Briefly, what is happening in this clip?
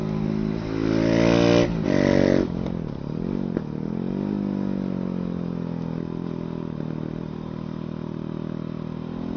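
KTM 690 Duke's single-cylinder engine under way, its pitch climbing as it pulls hard out of bends several times and dropping back each time the throttle closes.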